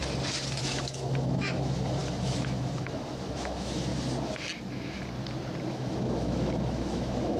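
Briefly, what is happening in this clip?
A continuous low rumble with a steady low hum runs under scattered short clicks and crunches, as small boots move through snow and a plastic chair is knocked about.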